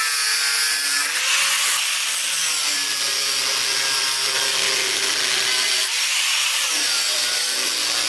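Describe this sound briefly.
Angle grinder with a thin cut-off disc cutting through an old steel circular saw blade, throwing sparks. Its whine wavers up and down in pitch as the disc works through the cut.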